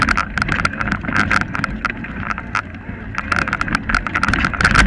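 Mountain bike ridden over a rough forest singletrack: the bike and its mounted camera rattle with rapid, irregular knocks and clicks over a steady buzzing hum and low rumble.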